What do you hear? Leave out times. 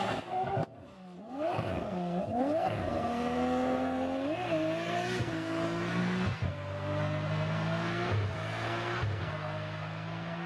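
Nissan Cefiro's RB25DET turbocharged straight-six revving hard in fourth gear during a drift and burnout, the revs repeatedly dipping and rising as the clutch is kicked, with tyres squealing.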